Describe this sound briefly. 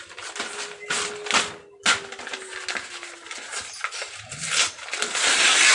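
Stiff brown cement-sack paper being handled by hand, crinkling and tearing, with scattered taps and two sharp clicks.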